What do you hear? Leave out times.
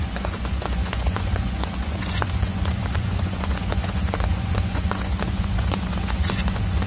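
Rain falling steadily with pattering drops, over a steady low hum from distant approaching GE Dash-9 diesel locomotives that grows slightly louder.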